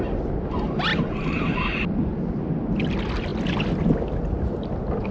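Wind buffeting the microphone over a low rumble, with the whir of a spinning reel being cranked in the first half that stops abruptly. It is followed by scattered clicks and splashes as a small rockfish is hauled up to the kayak.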